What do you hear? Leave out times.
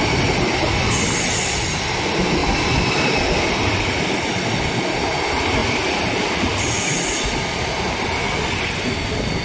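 Deutsche Bahn ICE high-speed train rolling out along the platform.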